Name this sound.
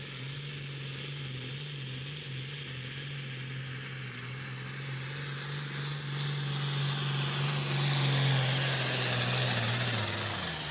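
tractor engine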